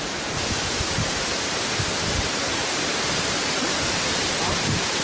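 Steady outdoor hiss with a few short, low thumps scattered through it, the clearest about a second in and about four and a half seconds in.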